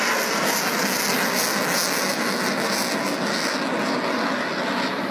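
Lockheed Martin F-22 Raptor's twin Pratt & Whitney F119 turbofan engines, loud steady jet noise as the fighter flies past and away.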